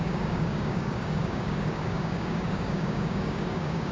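Steady city background noise around an elevated subway station: an even rush with a constant low hum, and no single event standing out.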